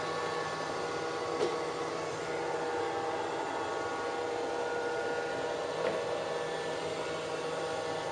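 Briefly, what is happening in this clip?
Robot vacuum cleaner running, a steady motor and brush hum with several held tones.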